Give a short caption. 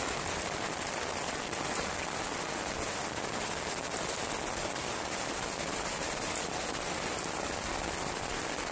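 Heavy rain falling, a dense, even hiss.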